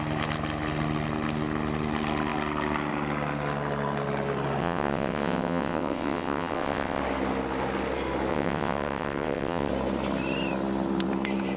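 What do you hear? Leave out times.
Helicopter hovering overhead with a steady rotor and engine drone.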